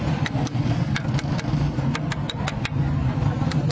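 An engine running steadily with a low drone, with scattered sharp clicks several times a second.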